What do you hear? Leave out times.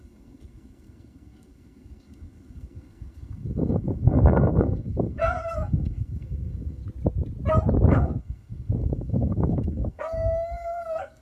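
Rabbit hounds baying on a rabbit's trail: three drawn-out bawls.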